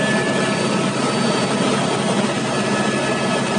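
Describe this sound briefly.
Helicopter in flight, heard from inside the cabin: a loud, steady engine and rotor drone with several constant whining tones above it.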